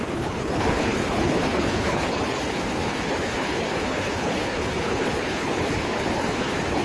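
Steady rush of river water flowing through a rocky gorge, a little louder from about half a second in.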